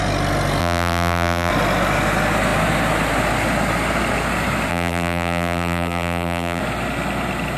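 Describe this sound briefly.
Farm tractor engine running steadily as the tractor works through a flooded rice paddy. It grows gradually fainter as the tractor moves away.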